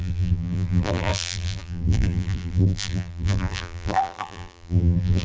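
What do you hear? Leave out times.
Freshly split wooden kindling sticks clattering and knocking together as they are picked up and gathered into an armful, irregular dry knocks with scraping and splintery rustling.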